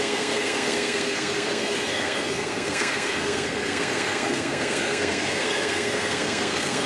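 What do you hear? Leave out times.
CSX double-stack intermodal freight cars rolling past: a steady, even rumble and clatter of steel wheels on rail, with a steady squealing tone held over it.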